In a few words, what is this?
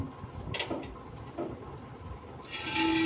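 truck ramps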